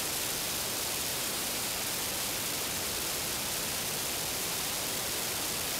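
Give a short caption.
Loud, steady rush of slipstream wind over the microphone of a camera mounted outside an Aeronca Chief light plane in cruising flight, with the engine's drone buried in the noise.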